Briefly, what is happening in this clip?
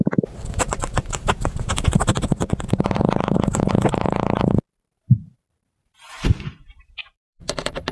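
Kinetic sand being pressed, cut and crushed: dense crunchy crackling in several separate stretches, broken by short near-silent gaps.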